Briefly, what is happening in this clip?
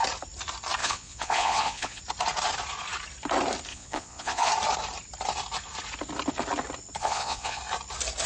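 A hand scraping and raking through wet gravel and pebbles, stones crunching and grinding against each other in irregular strokes.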